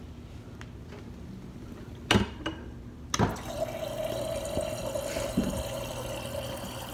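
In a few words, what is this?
running water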